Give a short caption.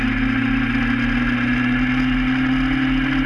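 Honda Hornet motorcycle engine heard from the handlebars.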